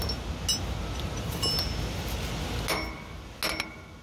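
Scattered metallic clinks and knocks of steel hand tools, a wrench with a pipe slipped over it for leverage and a hammer, against the aerator's chain-tensioner hardware. The knocks are sharpest about three seconds in, with two more shortly after, and a couple of brief high rings come earlier.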